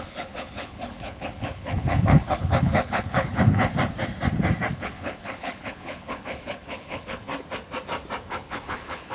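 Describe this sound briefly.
Corris Railway No.10, a narrow-gauge steam locomotive, working hard uphill.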